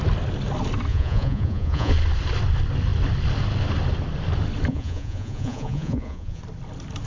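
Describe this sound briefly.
Wind buffeting the microphone with a heavy, fluttering rumble as a small sailing dinghy moves through chop, with water rushing and splashing along the hull.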